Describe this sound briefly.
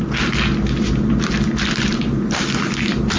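Plastic zip-top bag crinkling and rustling in irregular bursts as hands press the air out of it, with marinade sloshing inside, and fingers work along its zipper to seal it. A faint steady hum runs underneath.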